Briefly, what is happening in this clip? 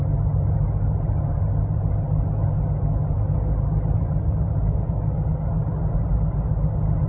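Steady low engine and road drone inside a car's cabin while cruising at about 40 to 50 mph.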